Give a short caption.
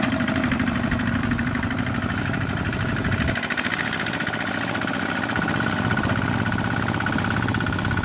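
Kubota ZT155 power tiller's single-cylinder diesel engine running under load as it pulls a loaded trailer through sticky mud, its note shifting several times.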